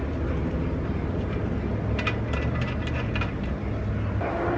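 Light metallic clicks and clinks of a small fitting being threaded into the top of a blow-off valve on an aluminium pipe, a quick run of them in the middle, over a steady low hum.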